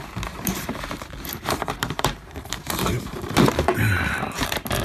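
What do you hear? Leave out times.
Cardboard and plastic packaging rustling and crinkling as hands work wire twist-ties loose, with irregular sharp clicks and snaps.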